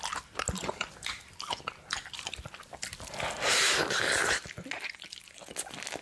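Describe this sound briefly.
Close-miked wet mouth sounds of eating orange and licking it off a glass plate: many chewing clicks and smacks.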